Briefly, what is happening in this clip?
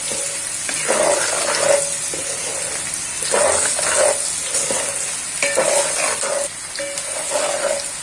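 Sliced onions sizzling steadily in hot oil in a pot, softening without browning.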